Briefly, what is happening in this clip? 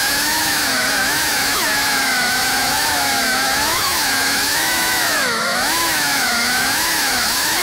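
GEPRC Cinelog 35 ducted cinewhoop quadcopter's brushless motors and propellers whining. The pitch swoops up and down constantly as the throttle changes while it is flown.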